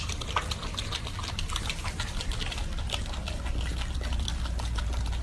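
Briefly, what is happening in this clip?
Opossum smacking its mouth, chewing and licking with its mouth open.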